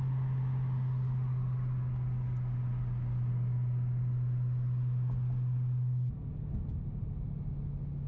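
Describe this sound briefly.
The 4.0-litre S65 V8 of a muffler-deleted BMW E92 M3, heard from inside the cabin as a steady low drone at a cruise.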